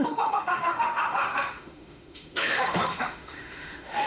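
A person laughing in quick repeated pulses, then one hard, noisy cough about two and a half seconds in.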